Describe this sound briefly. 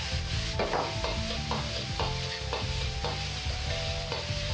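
Rice frying in a hot black iron wok, sizzling steadily while a metal wok ladle stirs, scrapes and clinks against the pan.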